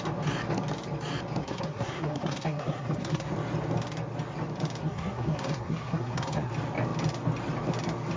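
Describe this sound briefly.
Sheldon 12-inch metal shaper cutting gummy steel: the ram strokes back and forth at a steady pace, with a sharp click on every stroke over the continuous hum of its motor and gearing.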